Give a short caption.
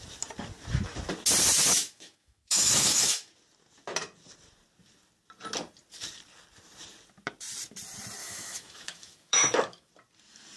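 Two short, loud hissing sprays.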